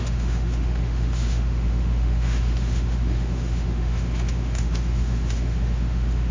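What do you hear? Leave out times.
Paper pages of a handmade junk journal being handled and turned, with scattered soft rustles and clicks over a steady low hum.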